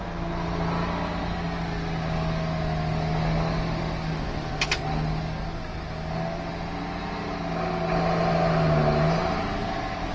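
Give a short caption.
A John Deere 6620's six-cylinder turbo diesel engine running at about 1300 to 1700 rpm, heard from the cab.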